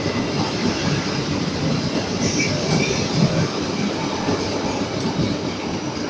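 Express passenger train's carriages passing through the station at speed without stopping: a steady rumble and clatter of wheels on rails, with a brief high wheel squeal about two seconds in. The last carriage goes by near the end.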